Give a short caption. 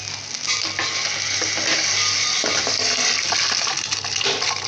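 Spice paste sizzling steadily in hot oil in a pan.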